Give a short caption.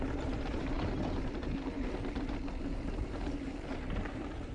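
Mountain bike running down a dirt trail: tyre rumble and wind noise with the bike rattling.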